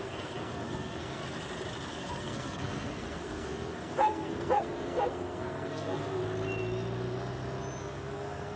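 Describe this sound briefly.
Outdoor city ambience: a steady low hum of traffic.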